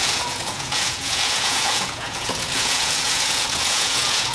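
Clear plastic packaging wrap crinkling and crackling as it is handled and pulled off a small accessory, irregular and loudest near the end.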